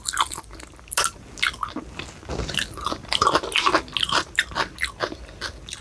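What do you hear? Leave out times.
A person eating rice and fish curry by hand: chewing and wet mouth sounds with crunches, in irregular bursts, a few of them much louder.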